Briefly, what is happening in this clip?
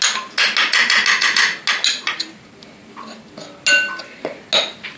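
A spoon clinking and scraping against bowls as cornflour is knocked out of a small bowl into a glass mixing bowl.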